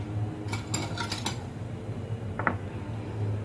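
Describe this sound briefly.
Ceramic bowls and a spoon handled on a stone countertop.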